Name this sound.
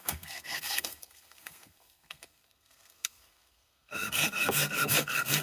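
saw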